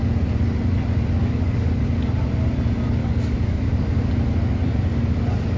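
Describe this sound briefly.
A large engine of construction machinery running steadily at constant speed.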